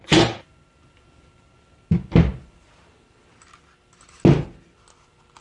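A cordless brushless impact driver gives two short bursts as it backs out a small Phillips screw. Then two sharp plastic clacks follow a couple of seconds apart as the mouse's plastic shell is pried open by hand.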